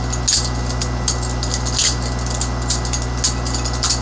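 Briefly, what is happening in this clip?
A butterfly knife being flipped and spun in the hand, its handles clacking shut and open in sharp, irregular clicks, some in quick pairs, over a steady low hum.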